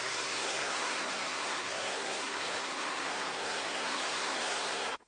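Onboard sound of an autograss Junior Special racing car's engine running under way, with steady engine tones under a heavy hiss of wind and dirt-track noise. The sound cuts off suddenly about five seconds in, after two short blips, leaving near silence.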